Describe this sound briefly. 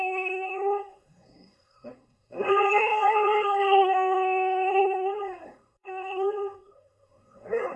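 Border collie howling: a run of short, sharp barks.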